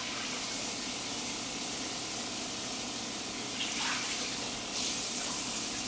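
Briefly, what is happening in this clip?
Kitchen faucet running into a stainless steel sink while a frying pan is rinsed, with a few knocks of metal on metal.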